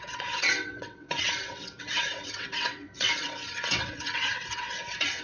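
Spoon stirring melting chocolate and milk in a stainless steel saucepan, in repeated scraping strokes with clinks and a metallic ring against the pot.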